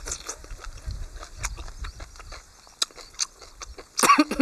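A man slurping octopus soup from a ladle and chewing the tentacles: a run of irregular wet clicks and smacks. About four seconds in he makes a few short vocal sounds that fall in pitch.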